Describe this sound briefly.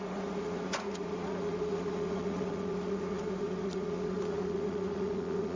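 Speedboat engine running at a steady high speed.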